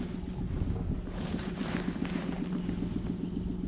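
Small outboard motor running steadily at low throttle, a low, even hum, with wind buffeting the microphone.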